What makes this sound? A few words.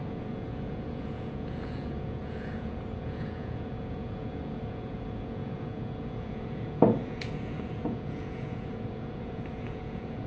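room hum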